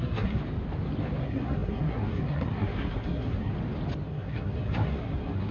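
Wind buffeting a camcorder microphone: a loud, rough rumble that starts and stops abruptly.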